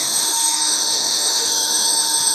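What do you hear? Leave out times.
Cordless stick vacuum cleaner running steadily.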